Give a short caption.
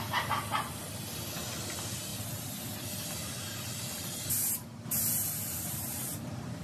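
Compressed-air gravity-feed spray gun hissing steadily as it sprays a coat of finish onto a wooden tabletop.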